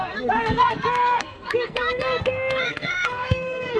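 Loud shouting of encouragement in Italian at a soccer match, in long held cries, with a few sharp knocks in between.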